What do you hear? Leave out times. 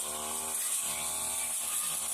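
Backpack brush cutter engine running at high revs as its steel blade cuts through grass and woody undergrowth, the engine pitch rising and dipping as the blade bites.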